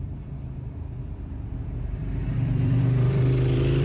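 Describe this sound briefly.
Ducati 1098R's L-twin engine through a Termignoni racing full exhaust, ridden on the road.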